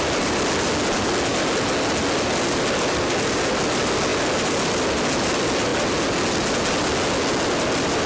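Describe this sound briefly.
Fireworks firing in a continuous barrage, so loud and dense that the bangs and crackling merge into one unbroken wall of noise with no single report standing out.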